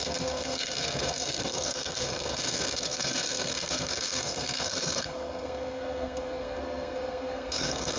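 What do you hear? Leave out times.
Sefaspe 120 A inverter stick welder burning a 6013 rod.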